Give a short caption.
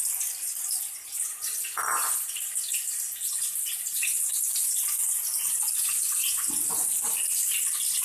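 Spice paste frying in hot oil in a wok.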